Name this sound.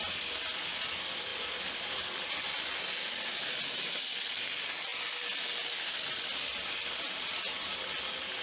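hiss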